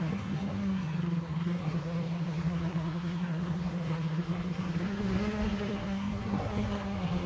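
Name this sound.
quadcopter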